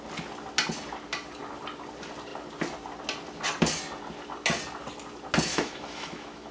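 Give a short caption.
A wooden spoon stirring sliced squash, zucchini and onions in a pot, with irregular knocks and scrapes against the pot's sides over a steady low hum.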